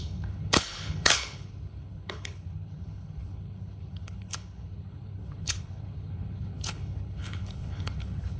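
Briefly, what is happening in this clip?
Green slime handled in a small plastic tub.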